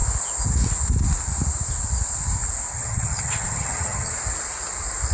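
Steady high-pitched insect trill, with a few low thumps mixed in, the strongest about a second in and again near the end.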